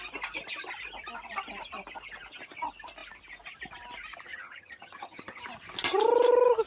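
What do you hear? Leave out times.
A flock of chickens clucking, a dense, continuous high-pitched chatter of many short calls.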